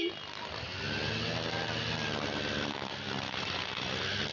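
A vehicle horn toots briefly at the start, then small two-wheeler engines (a motorcycle and a motor scooter) run steadily at idle close by.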